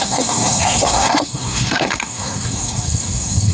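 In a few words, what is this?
handling noise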